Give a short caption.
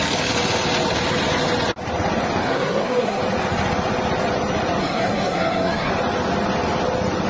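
6.5 hp single-cylinder petrol engine driving a bark chopping machine, running steadily.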